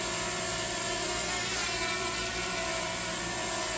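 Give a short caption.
DJI Mavic Mini quadcopter hovering on freshly replaced propellers: a steady whir of its four motors and props.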